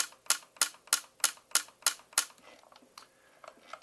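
YAG laser firing a rapid series of shots: eight sharp clicks at about three a second, stopping about two and a half seconds in, with a few fainter clicks near the end. Each shot vaporizes part of a vitreous floater into tiny gas bubbles.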